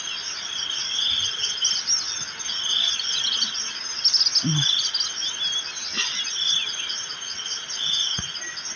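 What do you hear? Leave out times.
Insects calling: a steady high-pitched drone.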